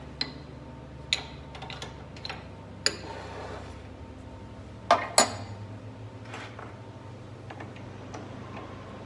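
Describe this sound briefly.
Metal clicks and clanks of a drill chuck, chuck key and hand tools being handled on a bench lathe while the center drill in the tailstock's Jacobs chuck is swapped out.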